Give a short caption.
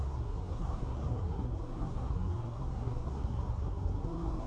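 A 34-foot Sea Ray cruiser under way through rough water: a steady low rumble of its engines, with wind and rushing water over it.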